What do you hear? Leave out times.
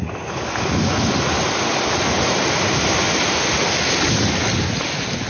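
A small sea wave breaks and washes up the beach.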